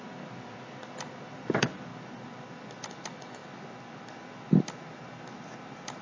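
A few scattered computer mouse clicks and soft desk knocks over a faint steady room hum, the loudest about one and a half seconds in and a dull one about four and a half seconds in.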